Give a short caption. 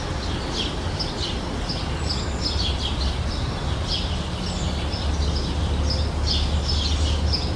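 Small birds chirping, many short high chirps repeating throughout, over a steady low rumble.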